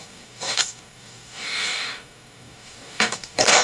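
Small metal hand tools (picks and tweezers) clicking and clinking as they are handled on a wooden tabletop: one click about a second in, a faint hiss in the middle, then a quick run of sharp clicks near the end.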